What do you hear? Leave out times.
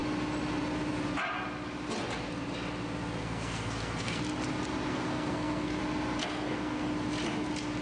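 Diesel engine of a Lühring road-rail excavator running steadily, its pitch shifting now and then as the machine works. Scattered sharp knocks and clanks come from its grab handling the old rails and sleepers.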